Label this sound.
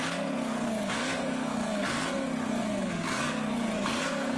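tractor engine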